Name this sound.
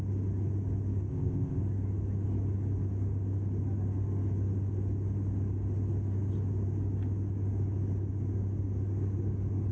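turboprop aircraft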